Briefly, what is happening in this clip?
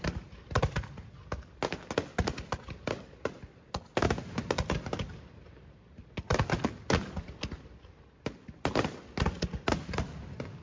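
Fireworks display's aerial shells bursting in rapid volleys of sharp bangs, many overlapping.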